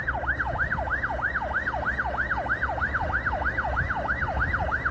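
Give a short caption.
Emergency-vehicle siren in a fast yelp.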